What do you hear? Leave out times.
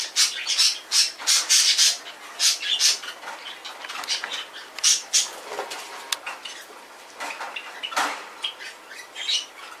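Pet parrots, a white cockatiel and a small blue parrot preening each other, giving many short, high chirps and squawks.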